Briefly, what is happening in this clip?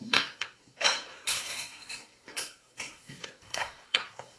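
Hands handling the plastic hull and tracks of a model RC tank, giving a string of small clicks, taps and clatters of plastic and small metal parts, with a small metal tool in use.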